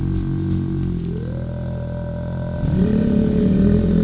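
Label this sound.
drone music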